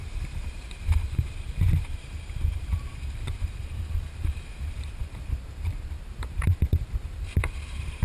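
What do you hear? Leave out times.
Wind rumbling on the microphone.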